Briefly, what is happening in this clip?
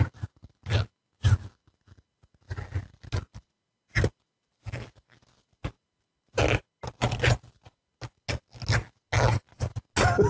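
Thin disposable glove being stretched and tugged onto a hand.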